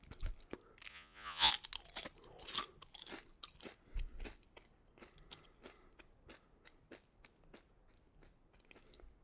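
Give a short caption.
Potato chips being bitten and chewed close to the microphone.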